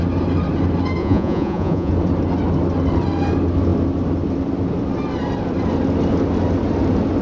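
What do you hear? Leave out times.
Diesel engines of two Romanian CFR Class 60 (Electroputere LDE2100 / 060-DA) diesel-electric locomotives running with a steady deep hum as the pair pull slowly into the station.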